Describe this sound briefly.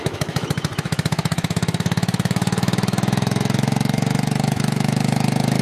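Tecumseh 11 hp engine of a Craftsman riding tractor, freshly started with its carburetor just refitted.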